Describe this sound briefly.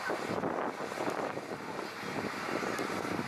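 Heavy diesel engines of earthmoving machines running.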